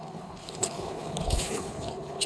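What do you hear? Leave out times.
Irregular light clicking and crackling, with a couple of low thumps, from rod-and-reel handling in a kayak.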